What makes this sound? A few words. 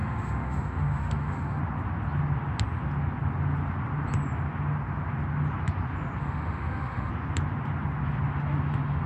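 ambient noise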